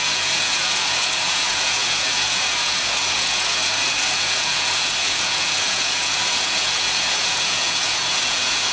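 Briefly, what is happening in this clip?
Endodontic contra-angle handpiece spinning a rotary file in a root canal, giving a steady high-pitched mechanical whine with a geared rattle that does not change.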